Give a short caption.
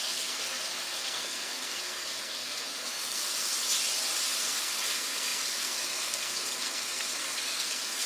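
Venison steaks sizzling in hot oil in frying pans as they are laid in one after another.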